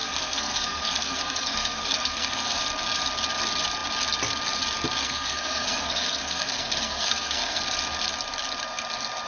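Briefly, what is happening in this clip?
A Chinese mini lathe's belt drive, powered by a three-phase motor on a variable frequency drive, running steadily at speed: an even motor-and-belt whir with a constant high whine.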